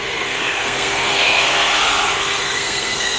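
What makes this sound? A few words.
forming press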